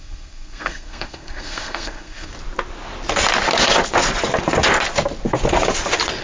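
Sheets of paper rustling and sliding as they are picked up, sorted and laid down, with a short sharp tap about five and a half seconds in.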